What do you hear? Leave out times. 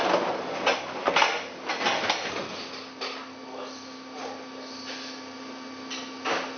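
Inside an Ohmi Railway electric railcar (Moha 224): a few clicks and knocks and a steady hum at standstill.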